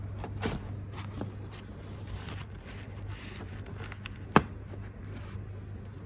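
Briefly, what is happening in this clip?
Hands handling a Pokémon Scarlet & Violet 151 card binder, its cover and elastic closure strap: rustling and scraping with scattered sharp clicks and taps.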